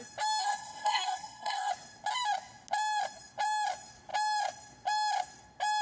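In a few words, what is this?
crane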